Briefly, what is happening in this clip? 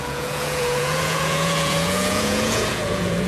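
Off-road SUV engines revving up and down as they labour through deep mud.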